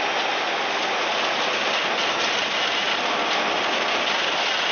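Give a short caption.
Cummins ISL8.9e diesel engine of an Alexander Dennis Enviro500 double-decker bus running under way, heard from inside the bus over steady road noise and body rattle.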